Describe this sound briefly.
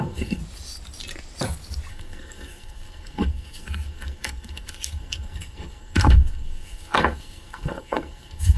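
Scattered clicks, knocks and scrapes of chainsaw parts and hand tools being handled and set down on a wooden board.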